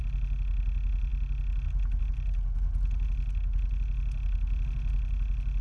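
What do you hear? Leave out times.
Suzuki King Quad 750 ATV's single-cylinder engine running at a steady idle.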